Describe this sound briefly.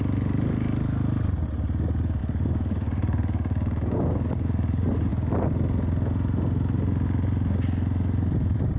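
Motorcycle engine running under way on a rough dirt road, heard from the rider's seat.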